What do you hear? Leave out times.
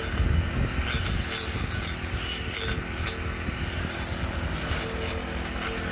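Petrol brush cutter held at low throttle, its engine running steadily.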